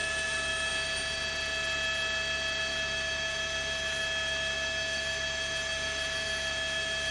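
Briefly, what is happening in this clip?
Steady whine made of several high tones held without any change in pitch or level, over a low steady hum.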